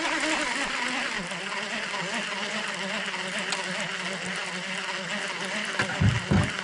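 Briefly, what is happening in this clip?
A cast with a baitcasting reel.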